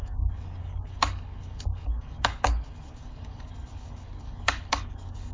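Computer mouse buttons clicking: about five sharp clicks, two of them in quick pairs, as text is selected and copied through a right-click menu, over a low steady hum.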